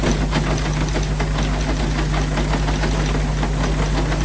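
A small machine running: a steady low hum with rapid, even clicking.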